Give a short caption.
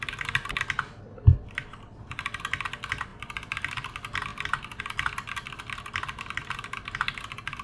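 Continuous fast typing on a custom-built 60% mechanical keyboard: a dense stream of key clicks.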